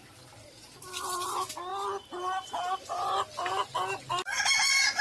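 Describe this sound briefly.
Chickens clucking.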